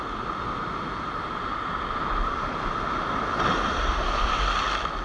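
Spinning reel being cranked with a steady whir, over surf washing against the rocks; a wave splashes up louder about two-thirds of the way through.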